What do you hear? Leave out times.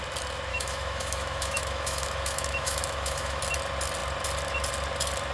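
Vintage film projector running, a rapid mechanical clatter under a steady hum.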